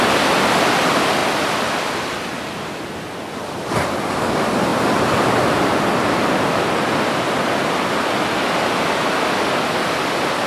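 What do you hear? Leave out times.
Sea surf washing onto a sandy shore, with wind on the microphone.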